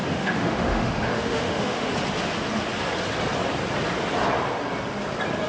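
Steam beam pumping engine running, its rods working up and down in a tank of water, which splashes and churns with foam over a steady mechanical running noise. The level swells slightly about four seconds in.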